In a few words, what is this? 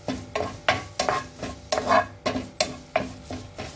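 stirring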